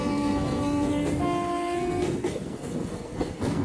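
Train horn sounding two held notes, a lower note and then a higher one, stopping a little past two seconds in. Under it runs the steady rumble and wheel clatter of the moving train.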